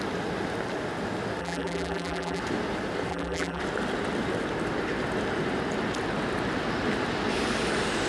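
2TE116 twin-section diesel locomotive approaching slowly, its engines and running gear making a steady, noisy rumble that grows slightly louder, with a few faint clicks. A higher hiss joins near the end.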